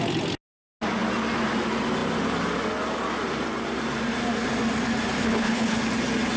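Classic Ford pickup's engine running steadily at low speed as the truck rolls slowly past. The sound cuts out for about half a second near the start.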